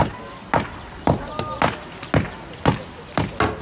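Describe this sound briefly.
Tall wooden rammers pounding raw, unmixed earth inside timber formwork as a rammed-earth wall is built up.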